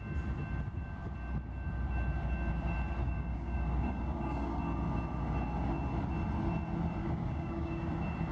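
Freight train rolling by at close range: tank cars and boxcars passing with a steady rumble of wheels on rail, then a CSX diesel locomotive passes with its engine sound coming up in the second half. A steady high ringing tone sits over the train.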